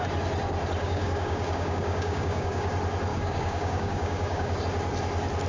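Passenger train's coaches rolling past close by: a steady low rumble of wheels on track with a faint clickety-clack and a constant hum over it.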